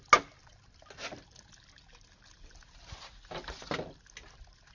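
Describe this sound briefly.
Bamboo being chopped.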